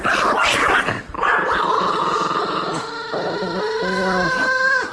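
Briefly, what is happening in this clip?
A dog vocalizing.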